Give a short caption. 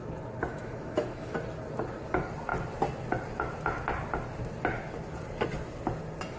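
Wooden spoon stirring diced vegetables in a stainless steel saucepan, tapping and scraping against the pan, over a light sizzle of the food cooking. The taps come irregularly.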